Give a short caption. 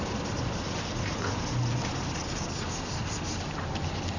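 Stylus nib scratching and tapping on a Wacom pen display's screen in a quick run of short strokes, over a low steady hum.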